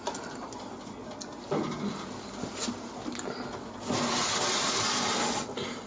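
A metal oven tray knocks once and then slides out along its runners with a scraping, hissing noise for nearly two seconds in the second half. The tray carries a glass baking dish standing in a hot water bath.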